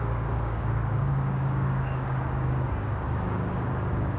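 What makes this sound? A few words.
vehicle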